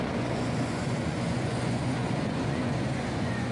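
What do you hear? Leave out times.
Steady background din of a large indoor mall amusement area, with a constant low hum and a few faint ticks.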